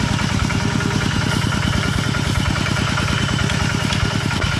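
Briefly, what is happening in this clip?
Two-wheel walking tractor's single-cylinder diesel engine running steadily under load as it pulls a laden trailer.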